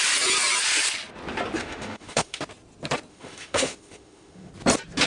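Angle grinder dressing the edge of an aluminium sheet, a steady hiss that stops about half a second in. Then several sharp metallic knocks as sheet metal is handled.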